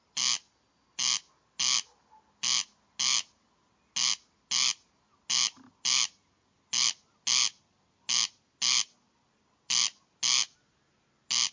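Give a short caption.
Corncrake (Crex crex) calling.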